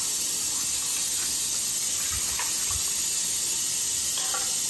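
Steady background hiss with a few faint clicks. Near the end come several light metallic clinks of a spoon against a seasoning container.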